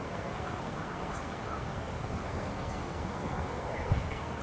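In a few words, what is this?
bird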